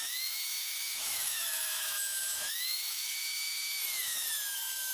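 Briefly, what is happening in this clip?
Angle grinder with a cut-off disc cutting into a steel motorcycle brake disc: the motor's whine drops in pitch each time the disc bites into the metal and rises again when it eases off, several times over.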